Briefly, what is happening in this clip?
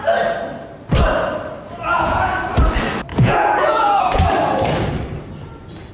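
Thuds of punches and kicks landing in a fist fight, about six blows spread through the clip, with men's grunts and shouts between them. The hits echo in a large bare room.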